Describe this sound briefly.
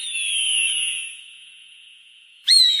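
A hawk giving five high, piercing screams.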